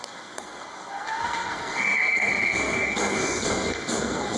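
Referee's whistle blown once about two seconds in, a single steady shrill note lasting about a second that stops play after a scramble at the net. Before it come a few sharp taps, and a louder murmur of rink noise follows the whistle.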